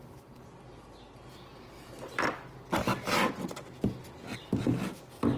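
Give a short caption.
Handling noise on a work table as the small canvas and paint squeeze bottle are moved.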